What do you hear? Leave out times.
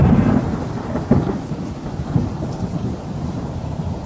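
Rolling thunder.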